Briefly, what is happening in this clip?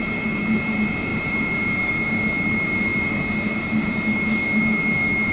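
Inverter-fed Duyunov-design induction motor running on a test bench at about 2,950 rpm under a load of about 7 to 7.5 kW: a steady whir with a constant high whine and a low hum.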